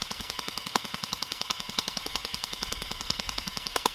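CYMA PP-19 Bizon airsoft electric gun (AEG), fitted with an upgraded motor, firing one long full-auto burst: a fast, even stream of gearbox cycles and shots that cuts off suddenly near the end.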